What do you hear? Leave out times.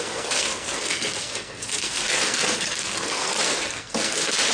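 Plastic bag crinkling and cardboard packing rustling and scraping as a radio wrapped in plastic with cardboard end inserts is lifted out of its carton and unwrapped, on and off, with a few sharper knocks of cardboard.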